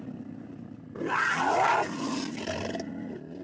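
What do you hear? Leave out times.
Mountain lion (cougar) vocalising.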